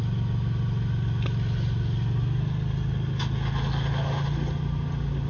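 Third-generation Toyota 4Runner's engine running steadily at low revs as the truck crawls up a rock ledge, its pitch rising slightly a little before halfway, with a faint sharp click a little past halfway.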